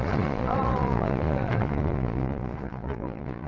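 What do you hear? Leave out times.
Steel roller coaster train running flat out, with a loud steady rumble of wheels on track and rushing wind on the onboard camera.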